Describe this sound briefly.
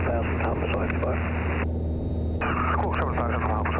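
Piper Warrior II's four-cylinder Lycoming engine droning steadily at cruise power, heard inside the cockpit.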